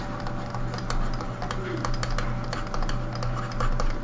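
Stylus tapping and scratching on a tablet surface while words are handwritten: a quick, irregular run of light clicks over a faint steady electrical hum.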